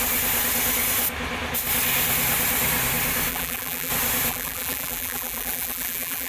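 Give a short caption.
Compressed-air paint spray gun hissing steadily as it sprays, with a steady hum from the air compressor beneath.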